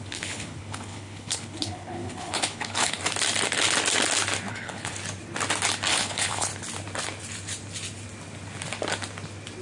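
Plastic chocolate-bar wrappers crinkling as they are handled and set down, in irregular bursts that are loudest about three and a half to four and a half seconds in.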